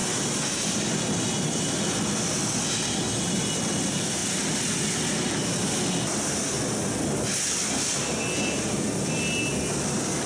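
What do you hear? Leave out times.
Steady, loud din of an electric-scooter assembly workshop: industrial ventilation fans and the line running together, with a constant hiss over it.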